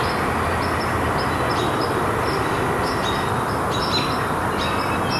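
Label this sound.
golf club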